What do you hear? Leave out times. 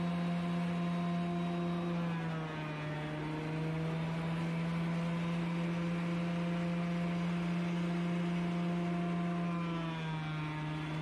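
Grizzly 12½-inch portable planer running with a steady whine.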